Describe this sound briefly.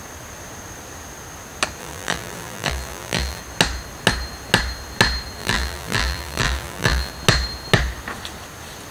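Repeated hammering blows at ground level.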